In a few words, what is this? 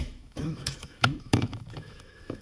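plumbing fittings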